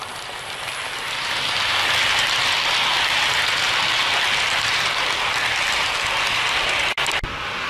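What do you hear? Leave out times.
Model trains running on the layout's track.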